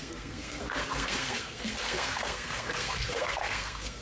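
A hooked crucian carp thrashing at the water's surface: irregular splashes and slaps of water as it is played on the line, the strongest a little under three and a half seconds in.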